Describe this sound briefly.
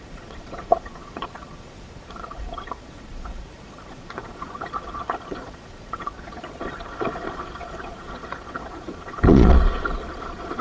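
Kayak paddling: the paddle dipping and splashing irregularly, water dripping and trickling off the blade.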